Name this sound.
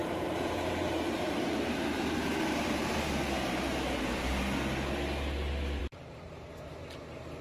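truck engine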